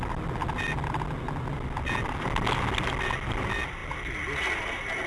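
Loud, distorted vehicle and road noise with a heavy low rumble and a few short knocks; the rumble eases about four seconds in, leaving a steady high whine.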